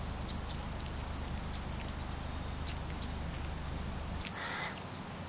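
Night-time insects trilling: one steady, unbroken high-pitched note, with a brief click and rustle about four seconds in.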